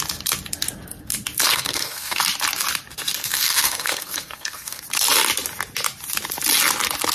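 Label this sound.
card wrapper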